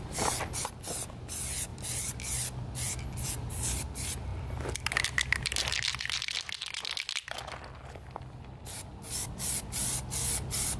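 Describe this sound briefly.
Aerosol spray paint can spraying in many short, quick bursts.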